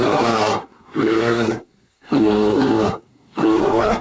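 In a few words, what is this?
bear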